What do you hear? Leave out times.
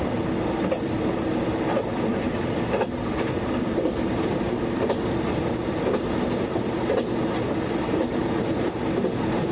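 KiHa 120 railcar's Komatsu diesel engine pulling under acceleration, its pitch creeping up.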